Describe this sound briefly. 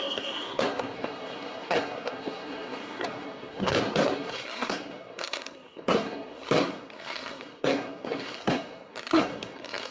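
Backyard fireworks going off: a fast, irregular run of sharp bangs and cracks, with several short whistles that fall in pitch.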